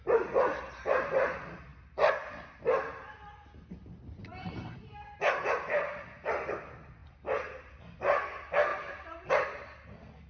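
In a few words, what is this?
dog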